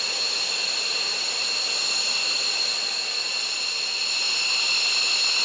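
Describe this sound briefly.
F-4EJ Kai Phantom II's twin J79 turbojets idling on the ramp: a steady, high-pitched whine over a rushing noise, unchanging in pitch.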